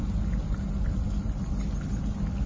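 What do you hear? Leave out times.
Mini-sprinkler irrigation running: water spraying and trickling from the sprinkler line, over a steady low rumble.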